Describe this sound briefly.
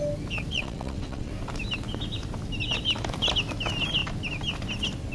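A group of domestic chicks peeping.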